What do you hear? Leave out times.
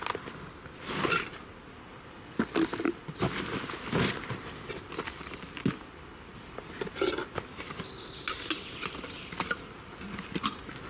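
Gear being taken out of a Wisport Zipperfox 40 l backpack: scattered rustles, clicks and knocks as items are pulled out and set down.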